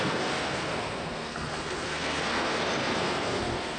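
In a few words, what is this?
lake waves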